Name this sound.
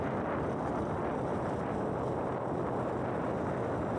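motorbike ride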